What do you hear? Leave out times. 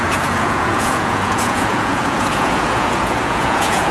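Road traffic.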